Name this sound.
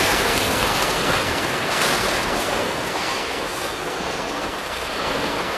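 rushing noise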